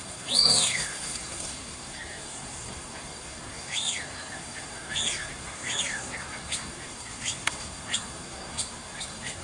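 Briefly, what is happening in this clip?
Shepherd's whistle commands to a working sheepdog: a series of short, clear whistled notes that rise and fall, spaced irregularly.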